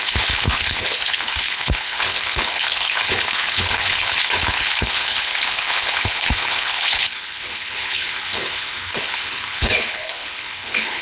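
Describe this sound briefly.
Onion and whole spices dropped into hot oil in a kadai: after a quiet start with a few faint clicks.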